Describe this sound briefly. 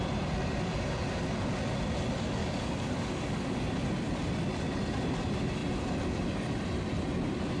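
Covered hopper cars of a long freight train rolling past: a steady, unbroken rumble of steel wheels on rail, with faint ringing tones from the wheels over it.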